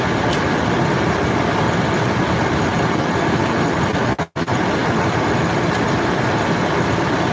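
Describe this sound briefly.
Steady rushing background noise with no clear source.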